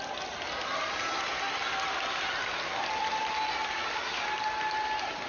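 An audience, mostly schoolchildren, clapping steadily in welcome as a performer is announced and walks on, with voices calling out over the applause.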